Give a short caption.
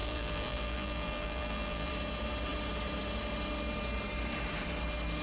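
Hydraulic power unit of a welded steel wire mesh bending machine running: an electric motor and pump giving a steady low hum with a constant whine above it.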